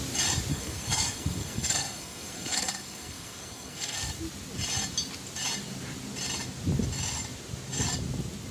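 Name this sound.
hoe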